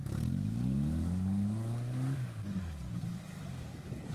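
Small 4x4 off-roader's engine revving hard under load as it claws through deep mud, the pitch climbing for about two seconds, then dropping sharply about two seconds in and running lower and uneven.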